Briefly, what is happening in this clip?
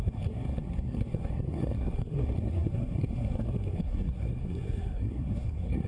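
Wind rushing over an action camera's microphone in flight under a paraglider.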